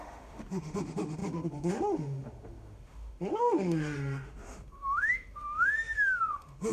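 A person's wordless vocal sounds, low hums rising into a whoop about two seconds in and another rising-and-falling whoop in the middle, then a whistle gliding up and down twice. Short, choppy voice sounds follow near the end.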